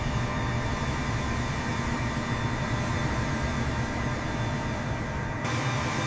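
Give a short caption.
Jet airliner engines running: a steady, heavy noise strongest in the low end.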